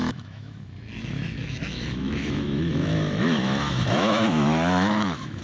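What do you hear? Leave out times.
Sherco SEF 300 Factory enduro bike's four-stroke single-cylinder engine being ridden, revving up and down with quick repeated throttle blips.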